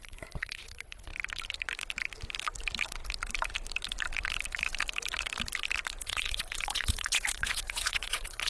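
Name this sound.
crackling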